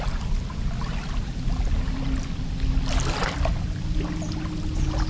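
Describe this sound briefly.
Small irregular splashes of lake water at the surface, over a low wind rumble on the microphone and a faint steady hum that drifts slightly in pitch.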